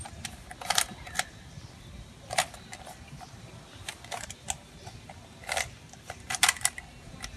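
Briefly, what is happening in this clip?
Plastic Rubik's cube being turned, its layers clicking in irregular short clicks, sometimes several in quick succession.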